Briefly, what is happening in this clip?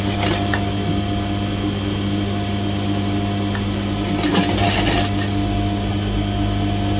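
Sewing machine running steadily with a continuous hum as it stitches a collar onto a garment. A few short sharp noises break in now and then.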